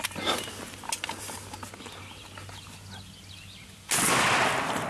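A single shotgun shot at a wild turkey about four seconds in: a sudden, very loud blast whose echo trails off over about a second. Before it, only faint rustling and small clicks.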